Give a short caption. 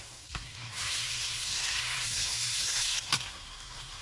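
Butter sizzling in a nonstick frying pan.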